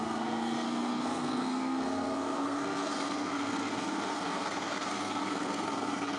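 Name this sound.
drag car engine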